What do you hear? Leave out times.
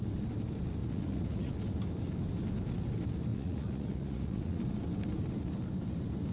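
Steady, loud low rumble inside the cabin of an Airbus A330 as it rolls along the runway, engine and wheel noise heard through the fuselage.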